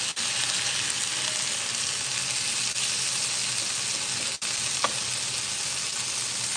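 Beef short ribs sizzling as they sear in a hot pan: a steady frying hiss, with a single short knock about five seconds in.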